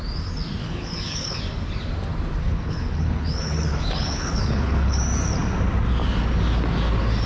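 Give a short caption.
Many small birds calling overhead, a steady stream of short high chirps.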